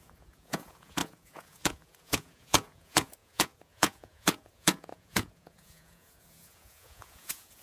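A run of about a dozen sharp clicks, a little over two a second, stopping after about five seconds, with one more near the end.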